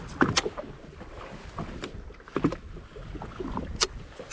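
Water lapping against the hull of a drifting jet ski with a low wind rumble, broken by a few sharp knocks and slaps, the loudest about half a second in.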